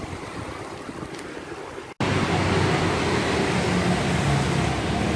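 Wind rushing over the microphone of a camera on a moving bicycle. After an abrupt cut a little under two and a half seconds in, a louder steady background noise with a low hum takes over.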